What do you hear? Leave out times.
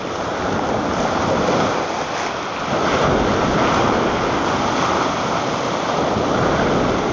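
Rough sea surf breaking and washing up a pebble beach.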